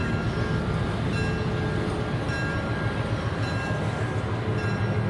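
Ex-Southern Pacific DS 109 diesel switcher locomotive running with a steady, pulsing low rumble as it moves slowly up to couple to its train. Its bell rings about once a second.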